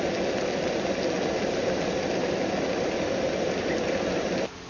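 Water at a rolling boil in a stainless steel pot, a steady bubbling rumble that cuts off abruptly near the end.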